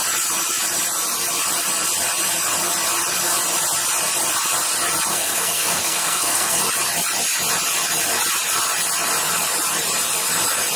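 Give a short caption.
Narrow-belt sander running with a steel chisel pressed against the abrasive belt: a steady grinding hiss of steel being ground away.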